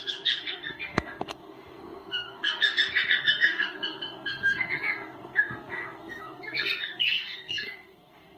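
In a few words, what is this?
cockatiel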